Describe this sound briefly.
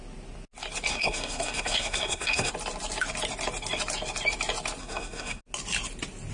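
Metal wire whisk beating raw eggs in a glass bowl.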